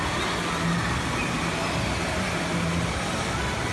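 Steady rush of flowing water in a water-park channel, with a faint low hum underneath.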